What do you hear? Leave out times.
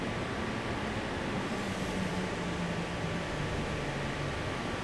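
Electric suburban train heard from inside the carriage: steady running noise of wheels on rail, with a motor hum that slowly falls in pitch as the train slows into a station.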